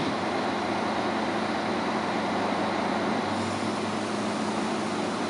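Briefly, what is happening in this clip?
DB Class 648 (Alstom Coradia LINT) diesel multiple unit pulling out.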